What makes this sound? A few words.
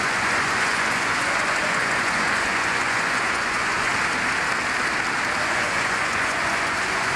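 audience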